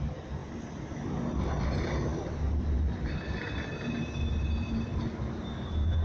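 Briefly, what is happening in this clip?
Articulated low-floor tram passing close by on street track: a low rumble that builds.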